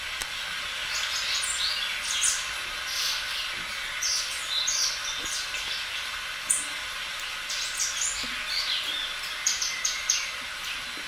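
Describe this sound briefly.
Small birds chirping, many short high chirps coming irregularly over a steady hiss.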